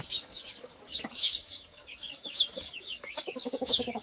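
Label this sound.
sparrow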